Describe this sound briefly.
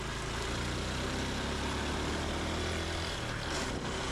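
Honda Super Cub C125's single-cylinder engine and exhaust on the move.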